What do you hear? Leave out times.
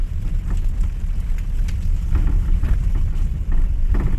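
Steady low rumble of a moving road vehicle, with scattered knocks and bumps.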